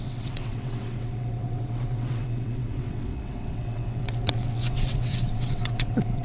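Steady low hum of a drink vending machine running, with a fainter higher steady tone above it. A few light clicks and rustles come in the last few seconds.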